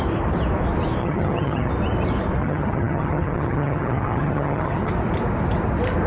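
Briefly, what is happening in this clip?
Small birds chirping and twittering against a steady outdoor background noise.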